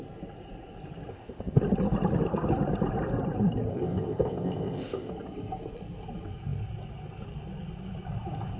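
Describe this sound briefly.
Scuba divers' regulator exhalations heard underwater: long surges of bubbling rush.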